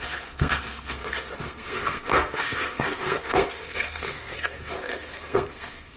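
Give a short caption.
A cardboard delivery box being pulled open by hand: a continuous rustle and scrape of cardboard flaps, broken by about five sharp snaps or knocks spread through.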